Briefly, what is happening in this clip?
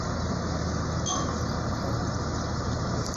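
Diesel engine of a truck-mounted mobile crane running steadily while the crane lowers its load.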